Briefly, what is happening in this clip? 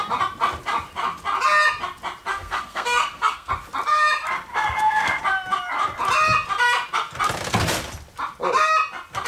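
Chickens clucking and squawking close by, a steady stream of short calls with a few louder squawks.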